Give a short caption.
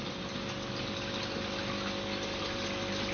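Aquarium aerator running: the air pump's steady hum with air bubbling up through the tank water.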